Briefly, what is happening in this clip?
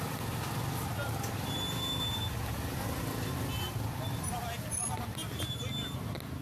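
Busy market street: steady motorcycle and car traffic rumble under crowd chatter, with short high horn toots now and then.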